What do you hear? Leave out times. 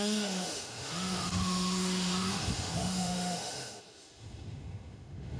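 Chainsaw cutting through the trunk of a tall Douglas fir to take its top off, heard from far below. It runs at high revs in long stretches.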